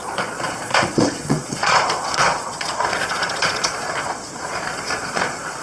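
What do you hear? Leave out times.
Kittens playing on a paper bag: irregular rustling and crinkling of the paper, with scattered light clicks and patter of small paws and toys on a wooden floor.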